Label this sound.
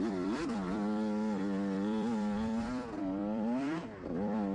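dirt bike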